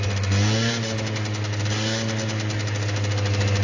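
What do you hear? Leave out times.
Freshly rebuilt Gilera Runner two-stroke scooter engine running steadily at idle.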